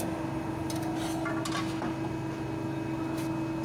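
CNC hydraulic press brake's hydraulic pump running with a steady hum, with a few light clicks and knocks, mostly a little after the start.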